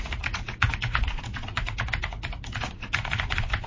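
Typing on a computer keyboard: a quick, uneven run of key clicks that stops just before the end.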